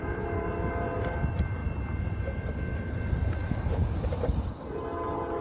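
Distant Norfolk Southern freight locomotive's multi-chime air horn sounding a chord as the train approaches the crossing. One blast is faint in the first part, and a stronger long blast starts near the end, over a low rumble that drops away just before it.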